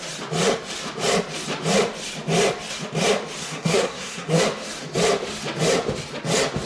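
Hand saw cutting through a wooden board in a steady rhythm of long rasping strokes, about one and a half a second.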